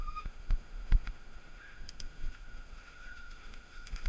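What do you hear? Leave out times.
Giant Escape 2 hybrid bicycle being ridden on a paved path: uneven low rumble and thumps as the frame and camera mount jolt over the surface, with scattered sharp clicks and rattles and a faint steady high whine in the background.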